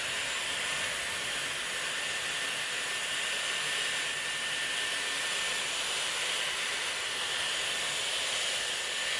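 Dyson Airwrap styler running on its heat setting with hair wound on the curling barrel: a steady rush of blown air with a thin, even high whine from its motor.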